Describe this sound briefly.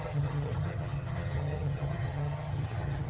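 A vehicle engine revving hard again and again, its pitch climbing and dropping in quick sweeps.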